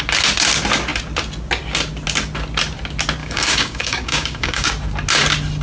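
Thin protective plastic film crinkling and crackling in quick irregular bursts as it is peeled off a drone's remote controller, with one louder crackle near the end.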